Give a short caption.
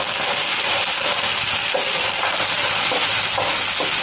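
Water poured into hot oil with fried garlic, ginger, green chilli and curry leaves in a non-stick frying pan.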